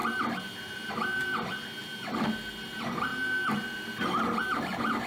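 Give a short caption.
3D printer stepper motors whining as an axis moves back and forth, the pitch ramping up, holding and dropping again in repeated short strokes.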